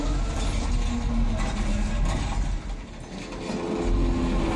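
A TC Sounds 3000 15-inch subwoofer on 4,000 watts playing a deep bass track at high volume, the very low bass dominating. The bass dips for about a second, roughly three seconds in, then swells again.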